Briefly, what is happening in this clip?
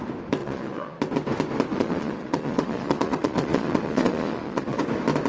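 Fireworks display.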